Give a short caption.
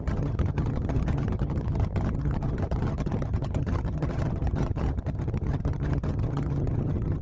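Air-cooled 3.0-litre flat-six of a 1981 Porsche 911SC rally car running hard at speed, heard loud from inside the cabin, its note swelling and easing with the throttle, over constant tyre and road noise.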